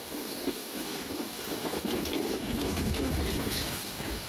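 Water rushing and splashing along a log flume trough under a moving ride boat, with wind buffeting the microphone. The rushing grows louder about halfway through as the boat churns through whitewater.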